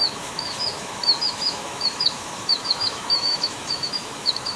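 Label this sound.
chick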